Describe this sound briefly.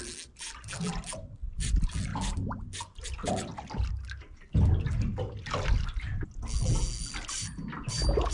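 Water slapping and splashing irregularly against the hull.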